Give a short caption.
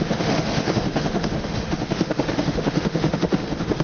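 Helicopter hovering overhead, heard from close beneath it on the hoist cable. Its rotor beats rapidly and evenly over a steady engine drone, holding at one level throughout.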